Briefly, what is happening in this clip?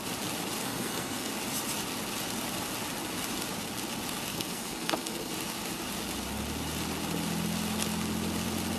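Car driving on a rain-soaked road, heard from inside the cabin: a steady low engine hum over tyre hiss and rain on the windshield.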